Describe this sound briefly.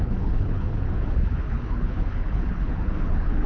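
Steady city traffic rumble from buses and cars in the road, with footsteps ticking on the paving stones.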